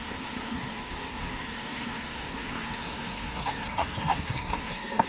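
A dog whining: a run of short, high whimpers, about three a second, starting about halfway through and getting louder toward the end.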